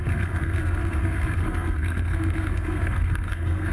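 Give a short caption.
Loud, steady low rumble from a bicycle's seat-post-mounted GoPro Hero 2 while riding: wind buffeting the microphone and road vibration carried up through the frame. It runs unbroken, with no separate events standing out.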